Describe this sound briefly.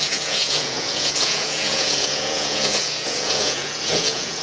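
Two-stroke line trimmer running.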